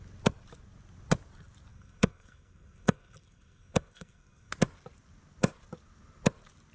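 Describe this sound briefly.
A knife chopping through a rohu fish in a steady rhythm.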